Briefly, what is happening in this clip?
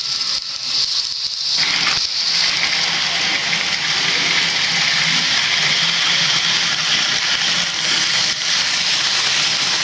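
Minitrix N-scale ICE model train running along the track close by: a steady hissing rattle of small wheels on the rails with a faint electric motor whine.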